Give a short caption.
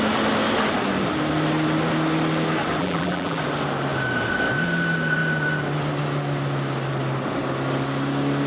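Mitsubishi Lancer Evolution III's turbocharged four-cylinder engine heard from inside the cabin, driven hard on track. The engine note climbs through each gear and drops sharply at every shift, over a steady rush of road and wind noise. A few short high-pitched squeals come in between.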